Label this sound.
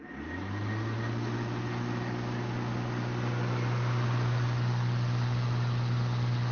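electric lawnmower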